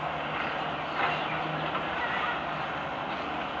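Steady outdoor background noise from distant traffic, with a slight swell about a second in.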